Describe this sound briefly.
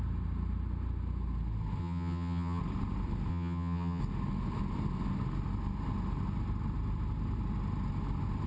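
A Cessna 172's piston engine and propeller running steadily at reduced power on final approach, with wind noise.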